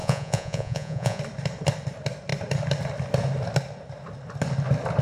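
Paintball markers firing: an irregular string of sharp pops, several a second, that thins out about three and a half seconds in and picks up again near the end.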